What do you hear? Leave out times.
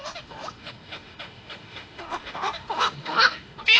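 Black-crowned night herons at the nest calling: a steady chatter of short, quick calls.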